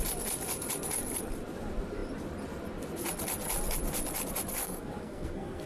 Jerusalem, Israel - Money box of beggar
Female beggar shakes her coins' box at Mahane Yehuda central market next to Jaffa street where the light train appears every few minutes.